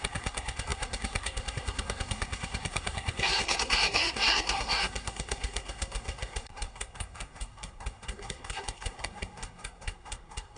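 Tractor engine chugging at a rapid, even beat, easing off somewhat in the last few seconds. About three and a half seconds in, a warbling pitched tone sounds over it for a second and a half.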